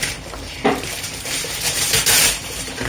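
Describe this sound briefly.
Sheet of wax paper rustling as it is handled and laid onto a metal baking sheet.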